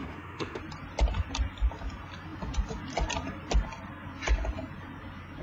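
Computer keyboard typing: irregular keystrokes, a few a second, fairly faint.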